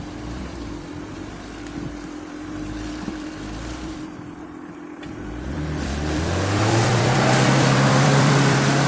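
Second-generation Mitsubishi Pajero's engine running at low revs while the SUV pushes through deep mud. About five and a half seconds in it revs up, then holds high revs, louder, over a rushing hiss.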